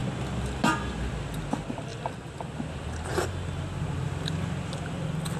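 Crisp corn-puff snacks and chips being bitten and chewed, with a sharp click about half a second in and a short crunch a little past the middle, over a low steady hum.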